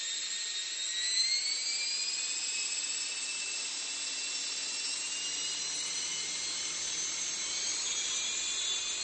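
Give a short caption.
Radio-controlled helicopter spooling up on the ground.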